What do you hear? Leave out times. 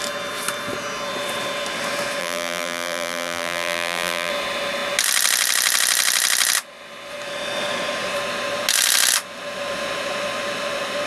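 A DSLR's shutter firing in three rapid continuous bursts.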